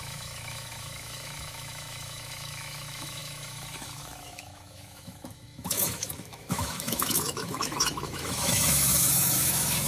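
Shurflo 12-volt water pump running with a steady low hum as it draws water from the tank through a rerouted low pickup. About six seconds in there is a brief clatter, then the faucet runs water into a stainless steel sink, and the pump's hum grows louder near the end.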